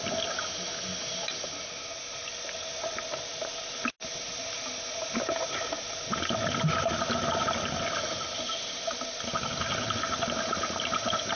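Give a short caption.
Underwater sound of a scuba diver's breathing through a regulator: bursts of exhaled bubbles rushing past.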